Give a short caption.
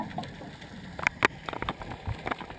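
Scuba regulator exhaust bubbles heard underwater.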